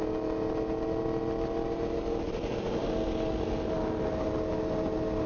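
Motorcycle engine holding a steady drone at constant speed under heavy wind rush; its pitch shifts slightly a little past two seconds in.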